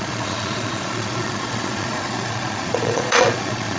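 A steady, even hiss of kitchen background noise, with a short burst of sharp clatter about three seconds in that is the loudest sound.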